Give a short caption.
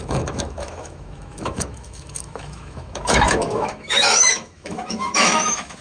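JCB 3DX backhoe loader at work: irregular metal clanks and thunks with brief squeals, over a low engine rumble.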